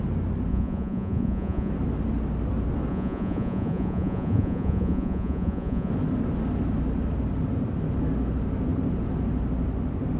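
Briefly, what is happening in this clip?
A small harbour boat's engine running steadily under way, a constant low drone, with water rushing in the churning wake.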